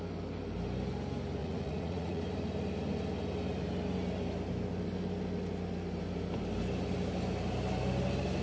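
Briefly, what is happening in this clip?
Kubota L5018 tractor's diesel engine running steadily as it drives a rear rotary tiller through a wet rice paddy.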